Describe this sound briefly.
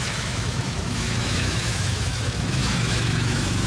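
A metal spatula clicks and scrapes against a multi-cup griddle pan over a low hum.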